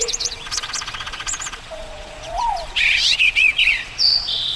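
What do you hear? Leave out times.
Several songbirds chirping and twittering.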